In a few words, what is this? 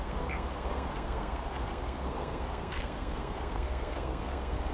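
camera shutter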